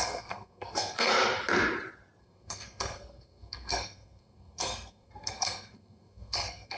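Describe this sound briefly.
Allen key clicking and scraping in the cable anchor bolt of a bicycle V-brake as it is fitted and turned to loosen the brake cable.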